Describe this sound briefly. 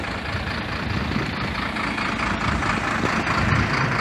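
Bus station ambience: bus engines running.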